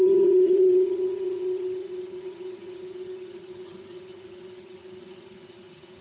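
Quartz crystal singing bowl ringing one low, pure tone after a single strike; the tone holds strongly for about a second and a half, then drops and fades away slowly.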